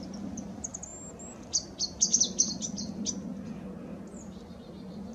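Small songbirds calling: a string of thin, high, short notes, then a quick burst of louder, sharp calls about one and a half seconds in, over a steady low background hum.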